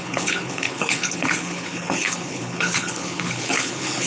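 Wooden spatula scraping and tapping against a nonstick kadai while stirring cashews roasting in ghee: irregular light clicks and scrapes, several a second, over a steady low hum.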